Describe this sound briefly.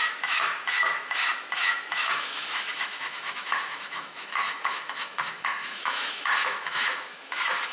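Hand-finishing a hardwood handle.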